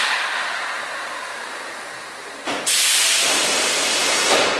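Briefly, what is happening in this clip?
Osaka Metro 10 series subway train releasing compressed air.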